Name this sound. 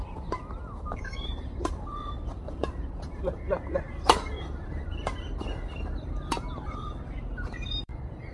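badminton racket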